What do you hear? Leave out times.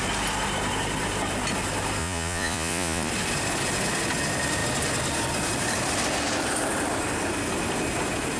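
British Rail Class 31 diesel locomotive running under power as its train of coaches rolls past on the rails, a loud, steady engine drone over the rumble of the wheels.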